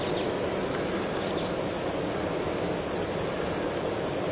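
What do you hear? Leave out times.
Steady outdoor background noise with a constant faint high hiss.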